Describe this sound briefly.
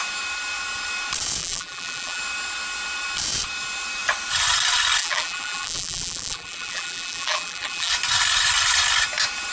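Wire-feed MIG welder stitching a patch into a car's steel sill panel.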